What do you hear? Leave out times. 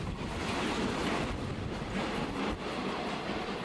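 Freight train of tank wagons hauled by Korail electric locomotive 8580 passing close by, its wheels clattering over the rail joints.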